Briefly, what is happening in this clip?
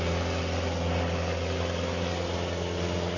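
Diesel engines of a Sonalika tractor and a Mahindra 555 tractor running hard and steady, the pitch holding nearly level, as the two tractors are hitched together and pull against each other in a tug-of-war.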